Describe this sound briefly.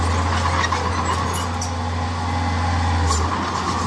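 Diesel engines of heavy earthmoving machinery, a crawler dozer and a dump truck, running steadily at work: a low, continuous drone with a noisy mechanical rattle on top that dips briefly a few times.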